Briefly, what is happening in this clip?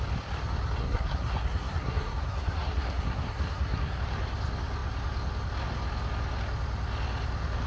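A 1993 GMC 2500's 6.5-litre turbo-diesel V8 idling steadily with the truck in four-low, crawling along a trail on idle alone without stalling. The engine's low rumble holds even throughout.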